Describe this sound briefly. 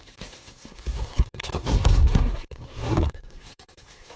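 Boxes and a silver card case being handled on a table close to the microphone.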